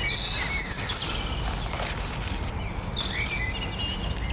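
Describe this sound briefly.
Dry fallen leaves rustling as a porcino is picked from the leaf litter and the picker moves through the wood.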